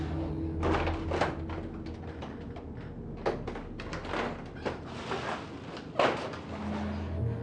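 A series of irregular knocks, scuffs and rattles, about seven sharp ones, over a faint low steady hum.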